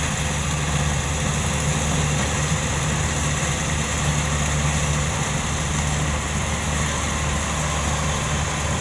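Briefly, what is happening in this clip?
Corn harvester running steadily as it works through standing corn, a continuous engine-and-machinery drone.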